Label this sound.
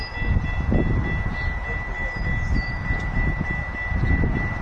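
passenger train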